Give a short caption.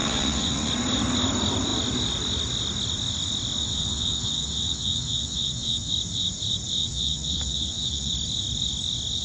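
Steady chorus of crickets, a fast pulsing high chirr.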